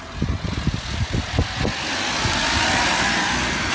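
Vehicle noise swelling and then fading, like a passing vehicle, with wind buffeting the microphone in irregular low thumps during the first half.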